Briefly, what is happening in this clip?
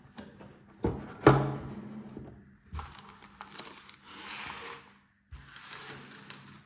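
Foil trading-card pack wrappers crinkling and tearing open, in long rustling bursts.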